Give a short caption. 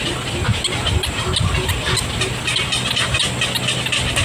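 Black-crowned night heron chick begging at the nest with a rapid run of short clicking calls while the adult feeds it, over a low rumble that comes and goes.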